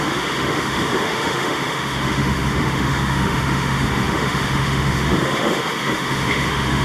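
Heavy diesel vehicle engine running steadily with a low, even hum, a little louder from about two seconds in.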